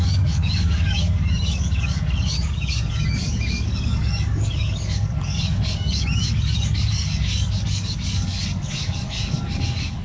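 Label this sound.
birds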